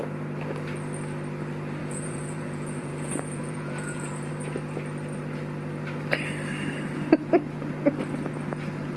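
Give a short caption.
A steady low hum throughout.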